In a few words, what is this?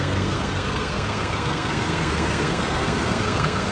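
truck engine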